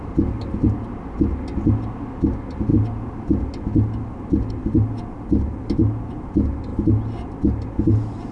quarry, Marušići, Croatia - void voices - stony chambers of exploitation - reflector, broken, trapped between
time moves slow here, it seems everything is the same, only seasons circulate and different winds blow around, but this time change is radical, reflector has fallen, found it trapped between blocks of stone on the floor